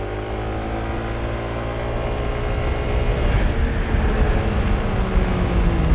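Honda ADV 160 scooter's single-cylinder engine running under way at a steady speed over a low rumble, its pitch easing down slowly near the end.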